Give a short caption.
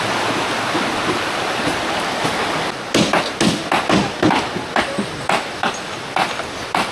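Steady rush of flowing river water.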